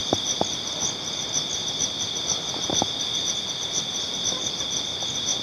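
Crickets chirring in a steady, high-pitched chorus, with a few faint clicks near the start and about three seconds in.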